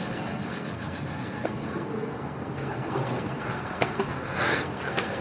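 Birds calling: a rapid high-pitched trill of about eight notes a second that stops about one and a half seconds in, followed by a few soft clicks and a brief rustle near the end.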